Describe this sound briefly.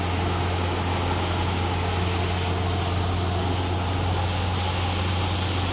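Single-engine piston light aircraft's engine and propeller running steadily in flight, a constant low drone with a steady hum above it, heard inside the cabin.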